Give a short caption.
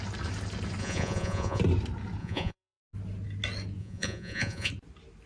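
A metal spoon stirring and scooping a thick shrimp and vegetable curry in a stainless steel pan: wet sloshing and light scrapes over a steady low hum.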